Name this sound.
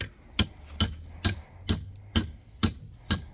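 knocking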